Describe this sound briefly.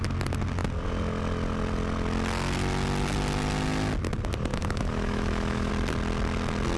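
KTM 950 Adventure's V-twin engine running through an Akrapovic exhaust with the dB killer fitted, accelerating through the gears: the pitch climbs, drops back at each shift and climbs again, several times.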